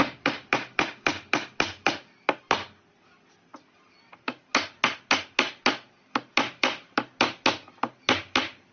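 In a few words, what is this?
hammer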